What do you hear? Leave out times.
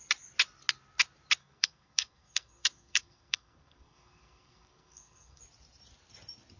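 Flint and steel.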